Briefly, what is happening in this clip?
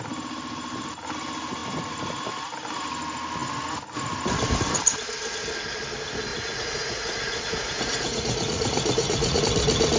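Metal lathe running and turning a steel truck axle spindle, the cutting tool shearing off long chips.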